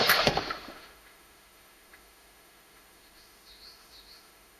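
The report of a .223 AR-15 rifle with a 16-inch barrel, fired at the very start, echoing and fading out within about a second. Then a quiet stretch in which a small bird chirps three times, around three to four seconds in.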